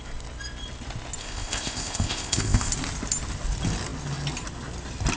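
Mountain bike rolling along a raised wooden plank bridge, its tyres knocking and clattering over the boards in an irregular run of hollow knocks.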